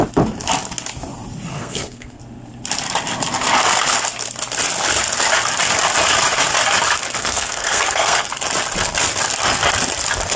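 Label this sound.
plastic bag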